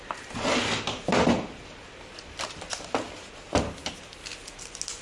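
Cardboard smartphone box being opened by hand: the lid slides off with a short scraping rustle and is set down with two loud knocks about one and a half seconds in. A few single clicks and a thump follow as the phone is lifted out of its tray.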